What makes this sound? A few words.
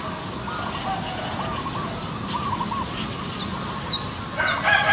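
rooster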